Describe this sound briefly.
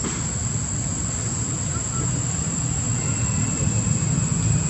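Insects droning steadily in one high, unbroken tone, over a low rumble.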